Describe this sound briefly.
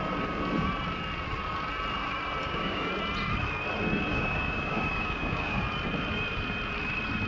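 Wind rumbling on the action camera's microphone while riding a Trek Powerfly 4 e-bike, with a steady whine from its Bosch mid-drive motor.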